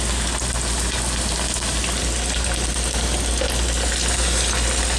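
Cornstarch-coated striped bass steaks deep-frying in hot oil in a wok: a steady sizzle with scattered crackles and pops as pieces are lowered into the oil.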